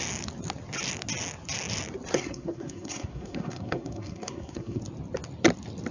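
Burning cardboard truck model crackling, with irregular small pops and one louder pop near the end.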